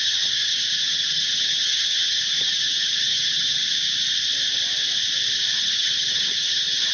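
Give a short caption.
Steady insect chorus: a constant, high-pitched drone of crickets or cicadas with no breaks.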